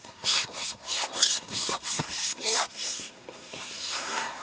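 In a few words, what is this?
fishing tackle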